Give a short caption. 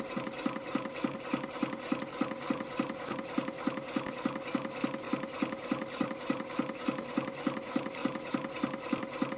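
CNC spring coiling machine forming 0.35 mm wire into compression springs at about 200 springs a minute.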